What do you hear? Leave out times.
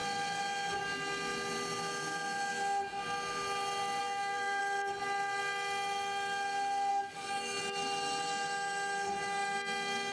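CNC-1325 router spindle running with a steady, high-pitched multi-tone whine as its cutter mills a wooden board at a 6000 mm/min feed, with cutting noise underneath.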